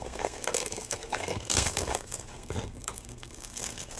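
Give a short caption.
Hands opening a cardboard box of trading-card packs and handling the wrapped packs.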